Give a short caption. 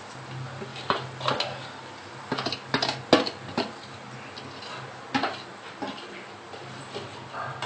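Metal spoon clinking and scraping against a steel kadhai while spice powders and garlic paste are stirred, in irregular clinks.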